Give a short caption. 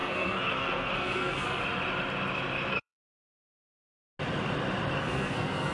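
Steady engine drone with a low hum and a faint high whine.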